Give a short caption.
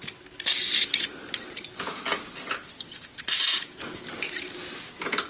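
Hands-on work on an ATV: short hisses from a spray can of penetrating oil, and scattered metal clicks and knocks.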